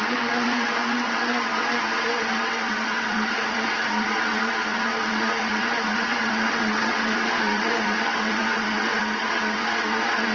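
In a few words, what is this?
blender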